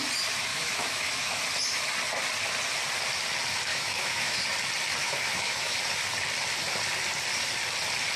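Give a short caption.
A pot of bamboo shoots and vegetables at a rolling boil under a glass lid.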